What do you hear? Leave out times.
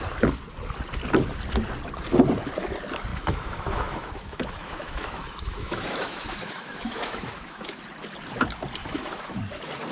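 Water lapping against the hull of a small boat, with irregular knocks and clatter from gear and handling on board.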